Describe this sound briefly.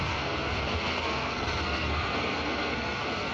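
Moscow metro Rusich train running at speed through a tunnel, heard from inside the carriage by the doors.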